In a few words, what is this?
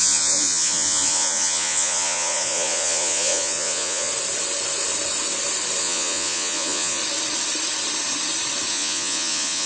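water tap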